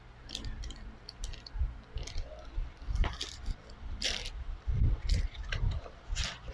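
Small clear plastic bag crinkling as a micro USB cable is pulled out of it and handled, with scattered light clicks and taps of the cable. A few soft, dull knocks about five seconds in as things are set down.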